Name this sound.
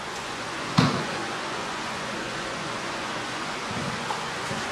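noise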